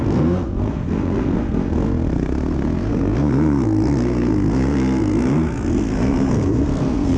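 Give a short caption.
Motocross bike engine revving up and down continuously as it is ridden through deep sand ruts, its pitch rising and falling with the throttle.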